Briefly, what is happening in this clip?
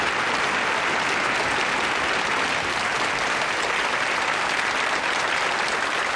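Concert audience applauding.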